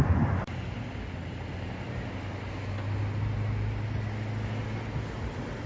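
Wind buffeting the microphone briefly, then a cut to a steady low hum from a distant approaching passenger train, its diesel locomotive droning beneath faint freeway traffic.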